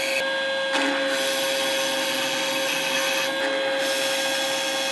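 Drill press running with a faint, steady hum while a 7/8-inch Forstner bit bores through a hard maple and purpleheart block, the cutting heard as a steady scraping hiss.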